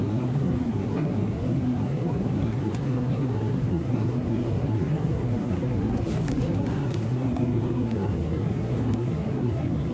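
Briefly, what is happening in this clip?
Airbus A320 passenger cabin in flight: the steady, low-pitched drone of airflow and engines, even in level throughout.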